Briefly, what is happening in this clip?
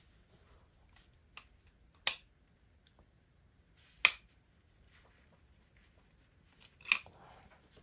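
Five or so sharp, separate clicks and taps of small metal hand tools being handled and set down on a work mat, with quiet between them.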